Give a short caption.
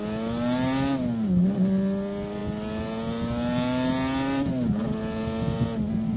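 Stock 1984 Yamaha RD500's 499 cc liquid-cooled V4 two-stroke engine running on the road.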